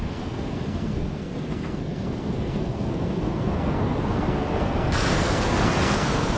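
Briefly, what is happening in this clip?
Sea surf breaking and washing up a sandy beach, with wind buffeting the microphone.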